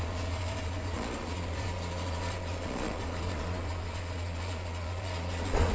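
Steady mechanical hum of a Switch-N-Go electric hoist and winch paying out as it lowers a roll-off drop box, over a constant low rumble, with a brief low bump near the end.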